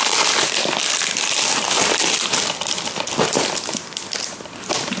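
Clear plastic shrink-wrap being torn and crinkled off a Blu-ray case by hand: dense crackling that thins out after about three and a half seconds.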